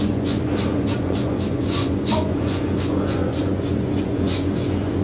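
Merkur Progress safety razor with a Feather double-edge blade scraping through a couple of days' stubble under the nose in short, quick strokes, about four a second, each a crisp scratch.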